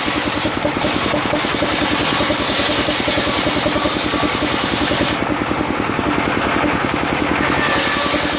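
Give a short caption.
Engine of a vehicle-mounted circular sawmill running steadily with a fast, even pulsing beat, driving the spinning circular saw blade as mahogany boards are worked on its table.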